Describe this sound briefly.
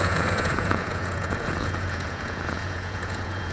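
Steady rush of wind and propeller noise picked up by a keychain camera riding on an RC model aeroplane in flight, with a few brief chirps.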